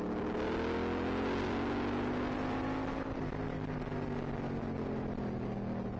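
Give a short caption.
A vehicle engine running loud and continuous.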